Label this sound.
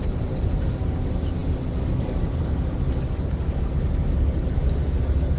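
car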